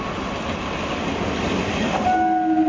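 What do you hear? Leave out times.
Suburban electric multiple-unit trains passing at speed.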